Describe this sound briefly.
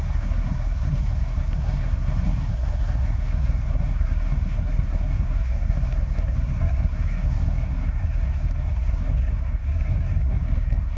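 A 1967 Kaiser Jeep M715 military truck's engine idling steadily with a low, even rumble.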